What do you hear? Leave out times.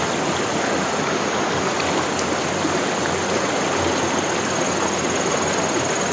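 Steady rushing of a flowing stream, with a thin, high, steady insect drone held over it.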